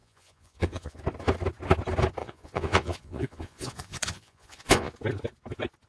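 Irregular clinks, knocks and rustling of metal tools and engine parts being handled on a bare engine block and steel shop cart, with sharper clinks about two and a half and four and a half seconds in.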